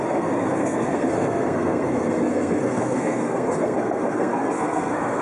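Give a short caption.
Double-stack container freight train rolling past, its cars and wheels on the rails making a steady, continuous noise.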